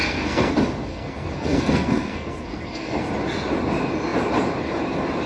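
Metro train running at speed through a tunnel, heard from inside the car: a steady loud rumble of wheels on rail, with irregular knocks from the track.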